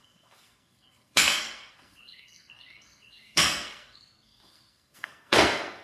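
A loaded barbell with bumper plates clanking three times during snatch reps. Each clank is sharp and loud, and rings out over about half a second.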